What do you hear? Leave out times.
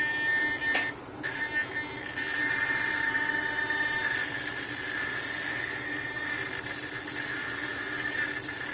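GE XL Go videoscope's probe-articulation motors whining as the camera tip is steered with the joystick; the high whine starts and stops with the stick movements, over a steady low hum from the unit.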